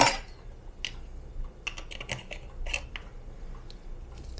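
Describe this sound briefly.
Kitchen utensil clatter.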